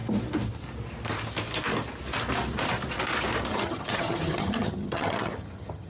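Sheets of paper rustling and crackling as they are picked up and unfolded, in a string of short irregular crackles that die away near the end.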